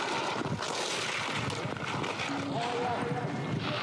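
Racing skis carving across hard, icy snow: a steady scraping hiss from the edges through the turns, with faint voices in the background.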